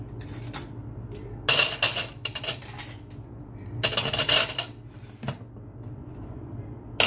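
Spatula scraping and knocking against a frying pan of frying potato omelettes, in three short bursts: about one and a half seconds in, about four seconds in, and near the end. A low steady hum runs underneath.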